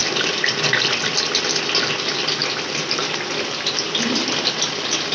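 Mutton curry simmering in a pan: faint, irregular bubbling and popping of the thick gravy and oil.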